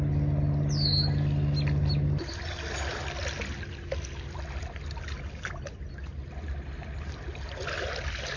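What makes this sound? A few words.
waves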